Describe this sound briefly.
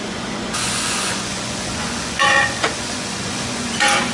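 Injection moulding machine running with a steady hum.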